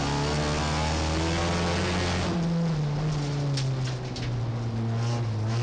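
Folkrace car's engine running hard at high revs inside the stripped cabin. The note drops about two and a half seconds in and then climbs again. Sharp clicks and ticks from loose gravel hitting the car come in from then on.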